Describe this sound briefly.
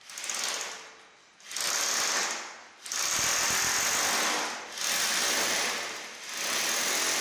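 Electric hammer drill boring into a masonry wall, run in about six bursts with short pauses between.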